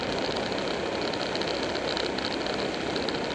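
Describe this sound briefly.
Buell 1125R's V-twin engine running steadily at road speed, with wind rushing over the microphone.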